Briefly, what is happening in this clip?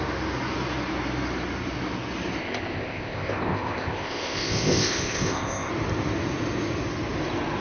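Distant street traffic.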